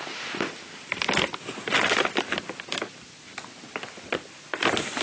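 Dry cat kibble clattering and crunching at a ceramic bowl as a cat is fed, in several short bursts of crackling clicks.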